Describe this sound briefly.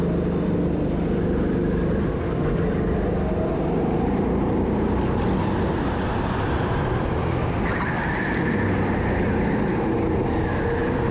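Indoor racing go-kart engine running under racing load, its pitch rising and falling with the throttle.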